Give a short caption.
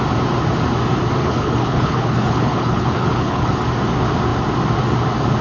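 Steady hum and rush inside a stationary Tokyu 5000 series commuter train car, with a constant low drone from its onboard equipment and ventilation.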